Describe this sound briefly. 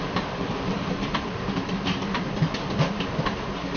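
Body-shop work noise: frequent metal clicks and clanks from chains and tools over a steady low hum.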